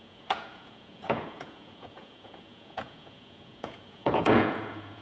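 A few sharp plastic clicks and taps as reinforcing filament is pressed into the groove of a 3D-printed wing panel. About four and a half seconds in comes a loud sharp snap as the filament is cut with side cutters.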